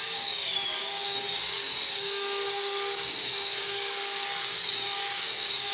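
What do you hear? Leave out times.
Handheld angle grinder running steadily as it sands wood, a continuous motor whine with a high tone that wavers slightly as the disc is pressed against the surface.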